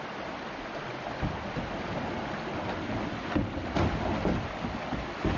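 Steady rush of flowing creek water, with several sharp knocks from about a second in. A gust of wind rumbles on the microphone near the end.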